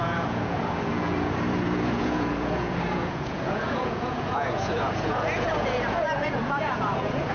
Sanzhong District, New Taipei City, Taiwan - Walking through the traditional market
Walking through the traditional market
Sony Hi-MD MZ-RH1 +Sony ECM-MS907
10 February 2012